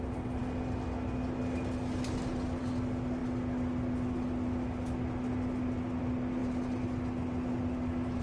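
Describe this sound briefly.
Scania K320UB bus with ZF Ecomat automatic gearbox under way, heard from inside the cabin: a steady rumble of engine and road with a clear driveline whine on top.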